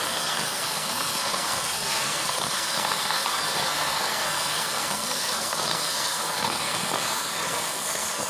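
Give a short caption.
Oxy-fuel cutting torch hissing steadily as its flame cuts through a steel bar.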